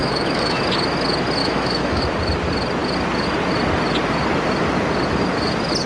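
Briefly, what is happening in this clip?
Rushing river current, a steady hiss that grows slowly louder, with a high, fast-pulsing insect chirp running over it.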